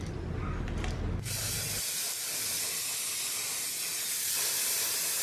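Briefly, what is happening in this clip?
Aerosol spray-paint can hissing in long bursts, with a few short breaks between them.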